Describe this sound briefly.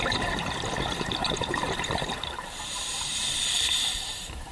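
Scuba diver breathing through a regulator underwater: a hiss on each inhale.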